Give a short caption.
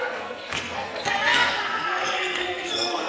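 Basketball dribbled on a hardwood gym floor, with the voices of players and spectators talking and calling out throughout, echoing in the large gym.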